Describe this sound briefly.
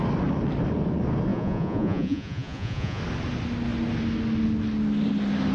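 Suzuki GSX-R sportbike engine pulling hard under acceleration with heavy wind rush on the rider's camera.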